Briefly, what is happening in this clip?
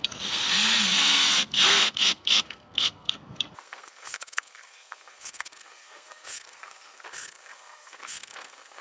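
24-volt cordless drill-driver driving screws into a plastic RV water fill dish.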